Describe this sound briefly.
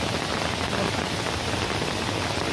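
Heavy downpour: rain falling hard and steadily, an even, dense hiss with no let-up.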